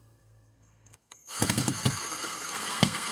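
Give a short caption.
Ryobi 18 V cordless drill-driver driving a screw through the solar-panel bracket into the trailer roof.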